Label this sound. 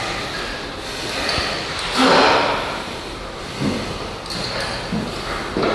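gym equipment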